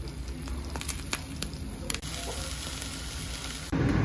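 Eggs frying in oil in a nonstick pan: a steady sizzle with scattered crackling pops. Near the end a louder, fuller sizzle takes over.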